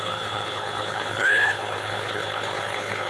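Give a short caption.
Scanstrut twin-stage electric inflation pump running steadily in its first, low-pressure high-volume stage while it inflates a textile fender, a steady motor hum.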